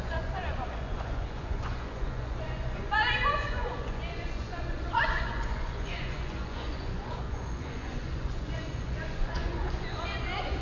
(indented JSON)
{
  "title": "Poznan, Sobieskiego housing complex - among the high apartment blocks",
  "date": "2019-08-11 21:27:00",
  "description": "(binaural recording) quiet summer evening ambience among the high apartment buildings (13 floors) of Sobieskiego housing complex. a group of cheerful teenagers approaching and passing right by the mics. then talking loudly on a nearby playground. ((roland r-07 + luhd PM-01 bins)",
  "latitude": "52.47",
  "longitude": "16.91",
  "altitude": "103",
  "timezone": "Europe/Warsaw"
}